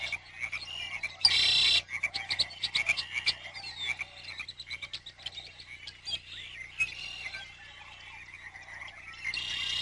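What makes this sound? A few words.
frog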